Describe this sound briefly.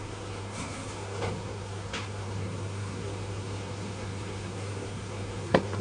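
Steady low hum of kitchen machinery.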